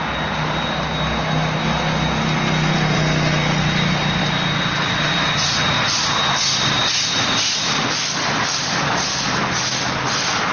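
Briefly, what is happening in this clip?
DD17 class steam tank locomotive hauling a passenger train, a steady heavy rush of steam and running noise as it approaches and passes.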